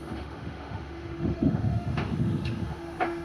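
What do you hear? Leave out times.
Hitachi ZX200 hydraulic excavator working under load.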